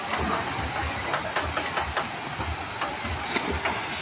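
Water rushing over the rocks of a small waterfall and stream, a steady noisy rush, with an uneven low rumbling and scattered light clicks and splashes under it.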